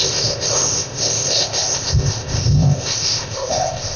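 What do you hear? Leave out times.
Fingertips rubbing a grainy facial scrub over the skin of the face, a faint, scratchy rubbing in short strokes.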